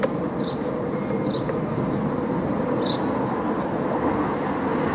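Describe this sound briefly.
Distant jet engine noise from a four-engine Airbus A380, with Rolls-Royce Trent 900 engines, flying past: a steady, even rumble.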